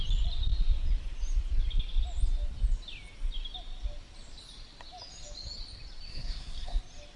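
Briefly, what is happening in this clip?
Outdoor birdsong from several birds chirping and calling.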